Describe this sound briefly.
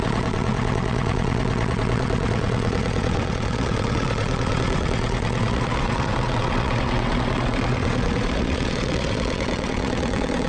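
1959 Ferguson FE35's 2.3-litre four-cylinder diesel engine idling steadily.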